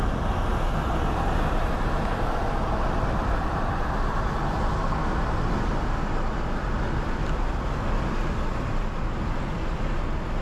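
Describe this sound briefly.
Steady road and tyre noise with engine hum, heard from inside a car's cabin while driving on an asphalt highway. A couple of faint ticks come late on.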